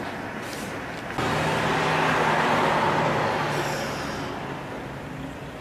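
A motor vehicle passing on a road: tyre and engine noise over a steady low hum. It comes in suddenly about a second in, is loudest around the middle, then fades away.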